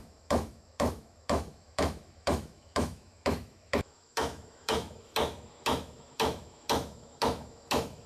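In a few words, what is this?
hammer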